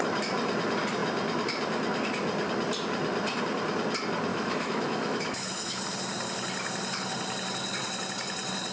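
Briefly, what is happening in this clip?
A metal pan spinning on a lathe while a hand-held cutting tool is pressed against it, a continuous scraping and shaving of metal as curls of swarf come off. The tone and level shift abruptly several times.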